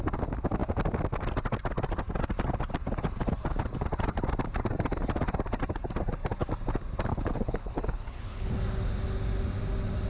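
Wind buffeting the microphone at the open window of a moving safari vehicle, with the vehicle's road noise under it. About eight seconds in, this gives way to the steadier drone inside the cabin, with a constant hum.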